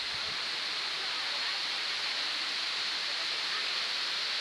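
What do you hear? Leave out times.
Waterfall.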